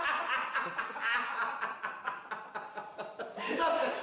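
A man laughing hard, a long run of quick chuckles with no words, getting louder again near the end.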